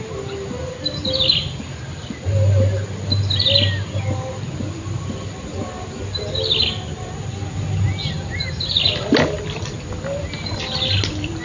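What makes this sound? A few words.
bird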